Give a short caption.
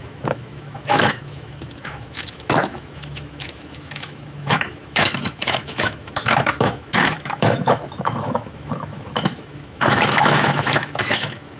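Small plastic toy kitchen pieces clattering and knocking together as they are picked up, moved and set down by hand: irregular clicks and taps.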